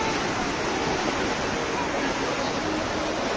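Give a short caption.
Rough sea waves surging and breaking over rocks: a steady, unbroken rushing wash of water and spray.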